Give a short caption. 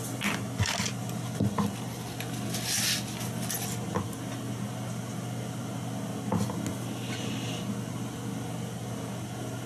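A handful of small clicks and light clinks from fly-tying tools being handled at the vise, over a steady low hum.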